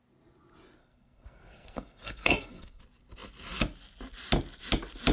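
Cutting and scraping strokes into a soft apple's flesh as a hole is cut through it. Faint at first, they start after about a second and a half and become sharp strokes, about two a second, near the end.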